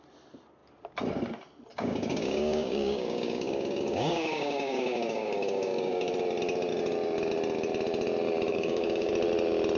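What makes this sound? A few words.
chainsaw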